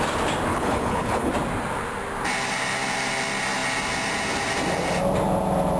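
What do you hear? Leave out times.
Ganz UV tram running, heard from inside the passenger car: a steady rumble of wheels on rail with a few sharp rail clicks.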